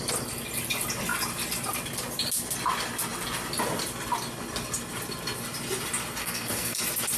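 Tongs clicking as chicken meatballs are lifted from a bowl and set into a frying pan, with a faint frying hiss that grows louder near the end as more meatballs go in.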